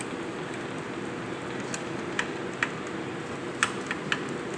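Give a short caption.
Spoon stirring a thick sour cream and hot sauce dip in a small glass bowl, giving faint, irregular clicks against the glass over a low steady hiss.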